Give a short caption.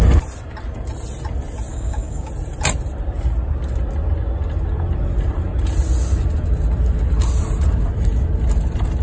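Ram pickup truck driving, heard from inside the cab.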